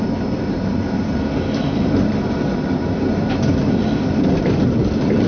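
Matterhorn Gotthard Bahn metre-gauge electric train rolling slowly away from the station, heard from inside the driver's cab: a steady low rumble with a few sharp wheel clicks, growing a little louder near the end.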